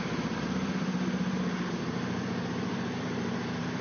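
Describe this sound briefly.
Small go-kart engine running steadily while the kart stands still.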